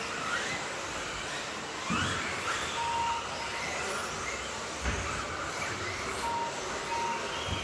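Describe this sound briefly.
Several radio-controlled racing buggies running on an indoor track, their electric motors whining and rising in pitch again and again as they accelerate, with a few low thuds as they land off the jumps.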